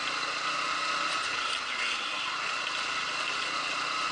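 A small vehicle engine running steadily while the vehicle is under way along a rough dirt track.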